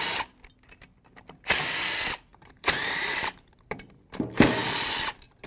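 Power tool spinning out the aluminium bell-housing bolts of a transmission case in four short whining bursts, each under a second, with light clicks between them.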